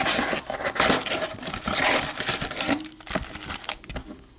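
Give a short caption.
Foil trading-card pack wrappers crinkling and rustling as stacks of packs are shuffled and handled, with a cardboard box being moved around.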